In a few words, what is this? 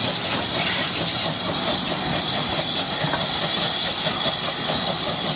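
steam locomotive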